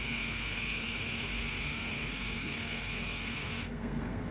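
Handheld fiber laser welder hissing steadily as it welds 2 mm aluminium, then cutting off suddenly about four seconds in when the weld stops.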